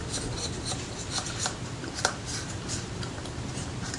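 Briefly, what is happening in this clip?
Scalpel blade scraping softened, jelly-like old adhesive off the metal base of a Kodak Retina IIIS camera body in short, irregular scratching strokes, over a faint steady hum.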